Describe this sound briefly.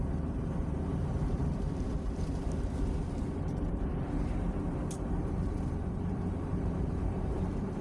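Opel Blazer's engine and tyre noise heard inside the cabin on the highway: a steady drone.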